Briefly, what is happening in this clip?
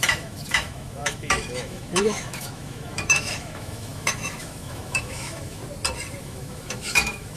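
Two metal spatulas clattering and scraping on a large flat steel griddle (tawa) as food is chopped and tossed, over steady sizzling.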